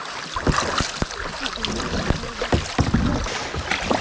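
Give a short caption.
Kayak paddle strokes dipping into the water, and water lapping and splashing against a plastic kayak's hull, heard as a string of irregular splashes and knocks.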